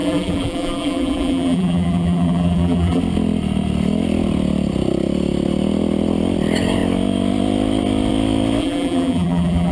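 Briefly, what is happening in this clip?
Off-road dirt bike engine being ridden hard.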